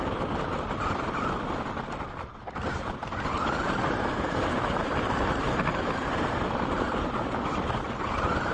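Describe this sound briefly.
Radio-controlled car driving over gravel, heard from a camera riding on the car. The tyres make a steady crunching rumble on the gravel, and the motor's whine rises in pitch as it speeds up.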